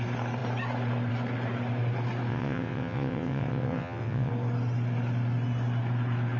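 Failing substation electrical transformer giving off a loud, steady, low buzzing roar while it vents a jet of white smoke, the sound of an ongoing electrical fault after the transformer exploded.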